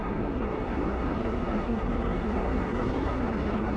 Bismarckstr., Cologne, Germany - railroad embankment, passing trains
the whole area is dominated by the sound of trains, freight trains and their echoes can be heard all night, in the streets and backyards.
(Sony PCM D50)